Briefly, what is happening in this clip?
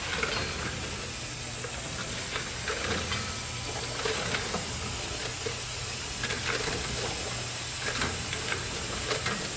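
Premier Starcap servo chuck starwheel capping machine running: a steady low hum under a hiss, with irregular light clicks and knocks as it indexes jars and spins and torques caps onto them.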